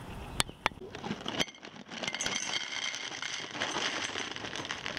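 Hands mixing pieces of food in a stainless steel bowl: dense crackling and rustling, starting about two seconds in after a few faint clicks.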